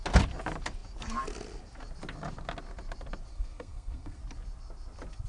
Sound effects > Vehicles
Ford 115 T350 - Steering wheel
115, 2003, 2003-model, 2025, A2WS, August, Ford, Ford-Transit, France, Mono, Old, Single-mic-mono, SM57, T350, Tascam, Van, Vehicle